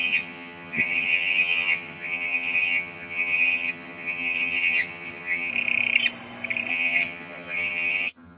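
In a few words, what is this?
owl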